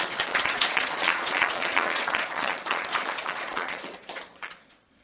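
Audience applauding, the dense clapping dying away about four to five seconds in.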